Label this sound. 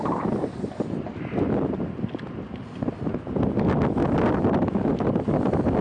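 wind noise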